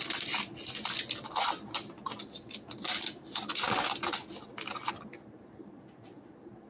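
Baseball card pack wrapper being torn open and crinkled in the hands: a run of sharp, irregular crackles lasting about five seconds.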